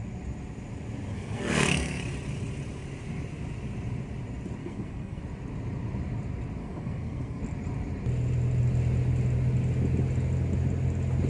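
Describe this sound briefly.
Car heard from inside its cabin while driving on a concrete road: steady engine and tyre noise.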